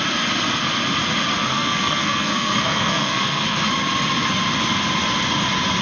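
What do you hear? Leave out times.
Small turbine engine of a radio-controlled model jet running steadily on the ground.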